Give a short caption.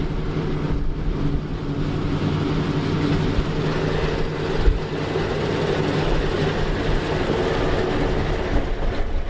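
Claas Lexion combine harvester working in wheat: a loud, steady drone from its engine and threshing gear.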